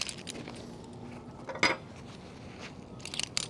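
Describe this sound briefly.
Climbing gear being packed into a backpack: nylon stuff sacks and pack fabric rustling and crinkling in bursts, with carabiners and climbing hardware clinking.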